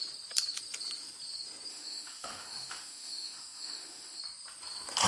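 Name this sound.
power drill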